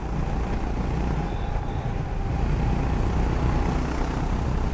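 Motorcycle riding at speed on an open road: a steady engine drone buried in heavy wind rush on the microphone.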